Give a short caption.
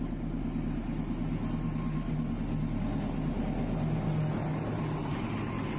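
Diesel-electric locomotive hauling a passenger train up a grade, its engine hum growing louder as it approaches.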